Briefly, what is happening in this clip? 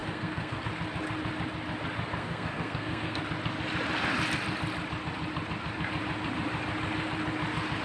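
A small boat's engine runs steadily with a fast even pulse, under the wash of water along the hull.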